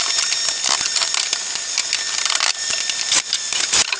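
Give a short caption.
Hands-on work noise: dense, irregular clicks and light knocks over a steady hiss.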